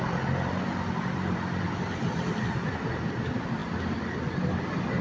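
Road traffic with the steady drone of a heavy truck's diesel engine as the truck approaches.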